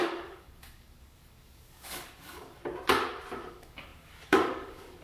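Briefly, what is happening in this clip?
Sweeping with a long-handled broom and a plastic upright lobby dustpan on a hard floor: about seven short, sharp scrapes and knocks, irregularly spaced, as the broom is swept and the dustpan is set down and moved.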